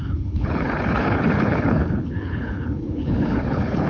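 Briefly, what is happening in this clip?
A person blowing steadily onto glowing hardwood charcoal to fan it hotter: three long rushing blows with short pauses for breath between them, driving the coals to flare and catch the stump beneath.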